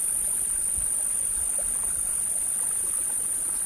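Insect chorus: a steady, high-pitched, unbroken drone.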